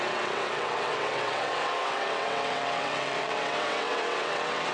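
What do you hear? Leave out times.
Subaru Impreza S-GT (GH8) 2.0-litre turbocharged flat-four, fully warmed up, revved with the car standing still and heard at the exhaust tip. The engine is held at raised revs that creep slowly upward.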